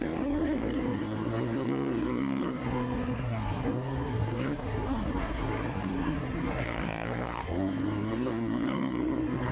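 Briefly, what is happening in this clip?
Motocross bike engine racing hard, revs climbing and dropping again and again as the rider works through the gears and backs off for corners, heard close up from a camera mounted on the bike.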